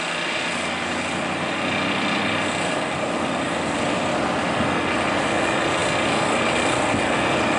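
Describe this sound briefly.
Steady engine drone outdoors.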